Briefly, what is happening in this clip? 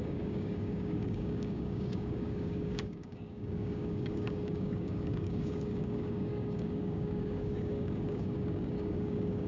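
Jet airliner cabin noise during descent.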